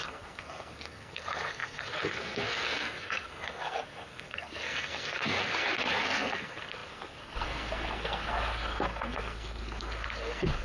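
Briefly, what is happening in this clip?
Wooden canoe paddle pulling through calm river water.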